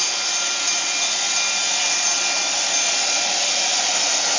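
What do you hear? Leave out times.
Narrow-gauge 4-4-0 steam locomotive approaching and passing, its steam hissing with regular exhaust beats, growing louder as it comes near.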